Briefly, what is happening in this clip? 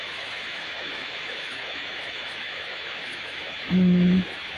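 Steady low hiss of a recording's background noise.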